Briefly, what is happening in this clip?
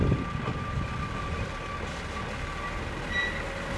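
Baguley-Drewry narrow-gauge diesel locomotive hauling a passenger train as it approaches. Its engine runs steadily and grows louder as it nears.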